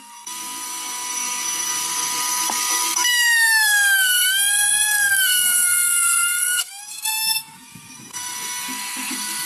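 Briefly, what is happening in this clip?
Table-mounted router running at high speed, cutting slots in a wooden workpiece pushed across a straight bit: a high, steady whine that drops and wavers in pitch during each cut and returns to a flat, level pitch between cuts, with a few short breaks.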